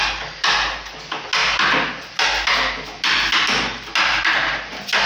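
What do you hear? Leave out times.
Carpenter's hammer driving a chisel into the edge of a wooden door, cutting the recess for a mortise lock.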